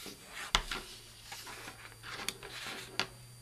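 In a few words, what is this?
scissors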